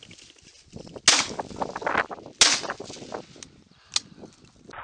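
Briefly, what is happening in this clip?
Rustling through brambles.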